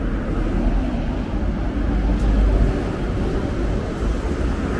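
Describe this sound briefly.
Street traffic: vehicles passing by over a steady low rumble, swelling a few times as a car goes past.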